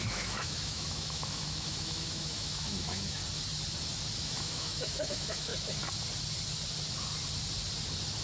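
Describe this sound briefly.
Steady outdoor background: a high hiss over a low hum, with a few faint clicks and taps here and there.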